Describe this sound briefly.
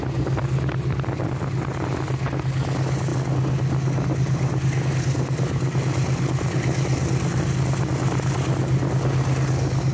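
Motorcycle engine running at a steady cruise, heard from the moving bike.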